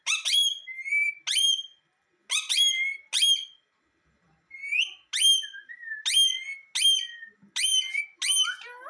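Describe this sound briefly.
Rose-ringed parakeets calling.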